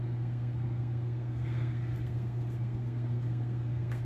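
A steady low hum, like a running motor or fan, with a single sharp click near the end.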